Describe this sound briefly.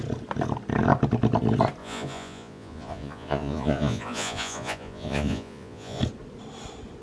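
Olde English Bulldog chewing and gnawing a white chew bone.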